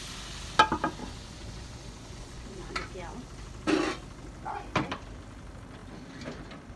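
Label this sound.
sizzling oil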